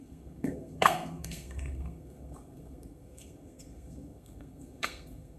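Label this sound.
slime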